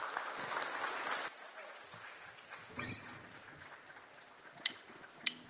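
Brief audience applause that dies away after a couple of seconds. Near the end come three sharp, evenly spaced clicks: the drummer's sticks counting the band in.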